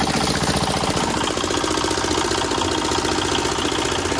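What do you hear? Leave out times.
An engine running steadily.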